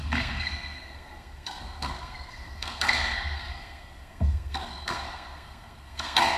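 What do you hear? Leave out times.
A squash rally.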